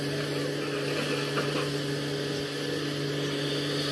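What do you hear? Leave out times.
Komatsu PC-series hydraulic excavator's diesel engine running steadily while digging.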